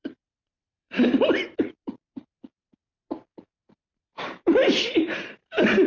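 A man laughing hard, in several loud bursts with short silent gaps between them.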